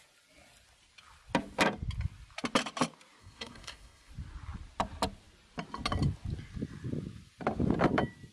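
Ceramic plates being set down one after another on a wooden table: a series of sharp clinks and duller knocks, irregularly spaced.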